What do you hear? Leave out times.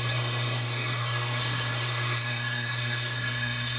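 Table saw motor running with a steady hum.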